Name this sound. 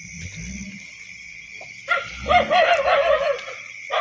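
animal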